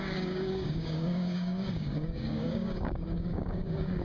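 Autocross racing buggy engine running at high revs on the track; the note holds, dips briefly about two seconds in as the driver lifts or shifts, then climbs again.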